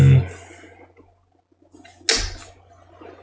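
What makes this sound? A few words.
hum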